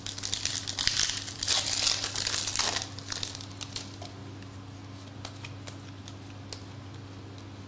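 Foil trading-card pack wrapper crinkling as it is torn open, for about three seconds. After that come a few faint clicks of cards being handled.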